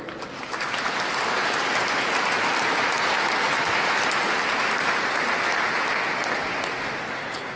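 Audience applauding, with many hands clapping. The applause builds about half a second in, holds steady and tapers off near the end.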